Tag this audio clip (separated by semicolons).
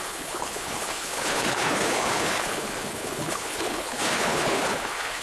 beach; water; waves; summer; seaside; sea; field-recording